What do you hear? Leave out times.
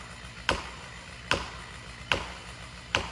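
Metal felling wedges being hammered into the back cut of a standing tree to start it leaning.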